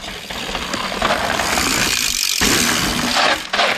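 Mountain bike setting off down a dirt trail: steady tyre and wind noise with the bike rattling, a harder knock about two and a half seconds in and a couple of brief louder bursts a second later.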